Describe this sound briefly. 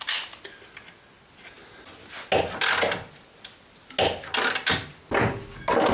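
Irregular metal clinks, knocks and scrapes of hand work on a vehicle drivetrain, with a steel roller drive chain rattling as it is handled and fitted.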